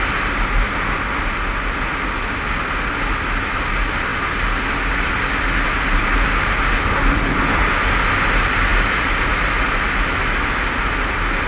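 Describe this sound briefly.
Wind rushing over a helmet-mounted microphone, with a Honda CBF500's parallel-twin engine and tyres running steadily at road speed underneath.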